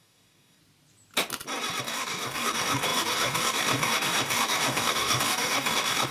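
Reliant Fox's 848 cc four-cylinder engine, out of the car, being cranked on its starter motor wired straight to the battery, turning over steadily without firing because the ignition is not connected. It cuts in with a sharp click a little under one and a half seconds in. The cranking is to prime the oil system and bring up oil pressure.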